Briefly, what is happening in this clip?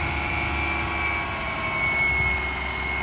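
Peterbilt 320 Curotto-Can garbage truck's engine running loud and low under load.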